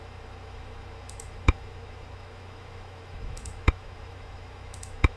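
Three single sharp computer mouse clicks, spaced about one to two seconds apart, over a faint steady low hum.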